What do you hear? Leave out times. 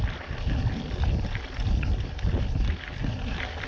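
Mountain bike rolling over a rocky dirt trail.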